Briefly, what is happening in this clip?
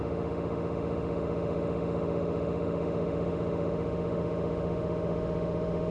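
Small 2-gallon Wood River air compressor running steadily as it recharges its tank, recovering pressure fairly quickly.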